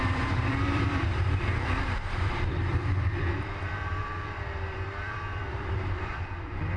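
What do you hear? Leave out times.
Polaris 800 RMK snowmobile's two-stroke engine running hard under load while climbing a steep snow slope, heard from on board over a steady low rumble.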